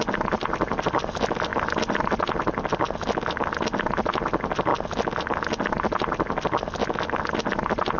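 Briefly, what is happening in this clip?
Water at a rolling boil: a steady, dense bubbling that never breaks.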